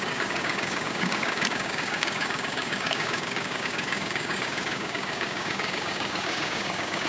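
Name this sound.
tractor engine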